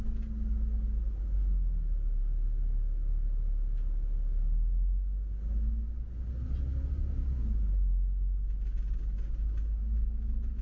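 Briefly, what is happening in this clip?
Double-decker bus engine and drivetrain running in city traffic, a steady low rumble.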